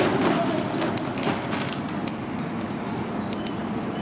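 Lump charcoal on a grill crackling as it catches, with scattered sharp pops over a steady hiss that is stronger in the first couple of seconds.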